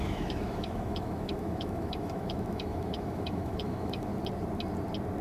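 Inside a car: the steady low rumble of the engine at idle, with a turn signal clicking evenly, about three clicks a second.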